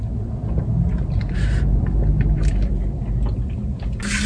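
Two people sucking and slurping on straws from small cups, with small wet mouth and chewing clicks, over the low steady rumble of a car cabin. A short, louder breathy sound comes near the end.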